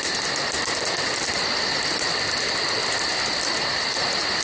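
Crickets chirping: a steady, even high-pitched trill with rapid regular pulsing and a few faint clicks.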